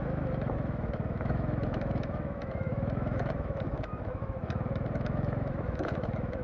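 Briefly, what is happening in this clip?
Motorcycle engine running at low speed as the bike rolls slowly over rough rubble ground.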